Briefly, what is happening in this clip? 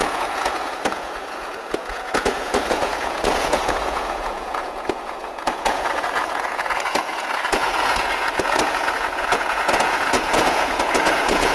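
Dense barrage of fireworks.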